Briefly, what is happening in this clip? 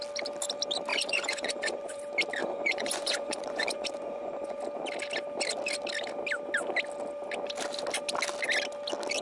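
Dog chewing treats: irregular wet clicks and crunches in clusters, over a steady faint hum.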